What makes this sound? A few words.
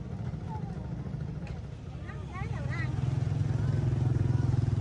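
motorbike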